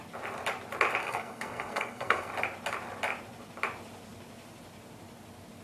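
Plastic spinning-ball toy on a baby walker's activity tray clicking and rattling as a baby spins and bats it, a quick irregular run of clicks that stops about three and a half seconds in.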